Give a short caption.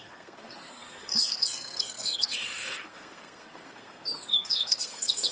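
Chestnut-capped blackbirds (garibaldi) singing.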